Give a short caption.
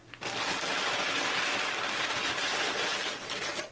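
Tortilla chips being handled and spread onto a metal sheet pan: crisp crackling and rustling in several long stretches with short pauses, dotted with light clicks.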